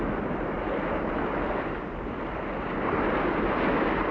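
Steady rushing of wind and sea surf on an open shore, with no voices, swelling and easing a little.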